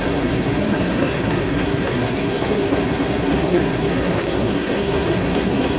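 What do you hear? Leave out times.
Freight cars of a mixed freight train, covered hoppers and tank cars, rolling steadily past: a continuous rumble of steel wheels on rail with a stream of clicks as the wheels cross rail joints.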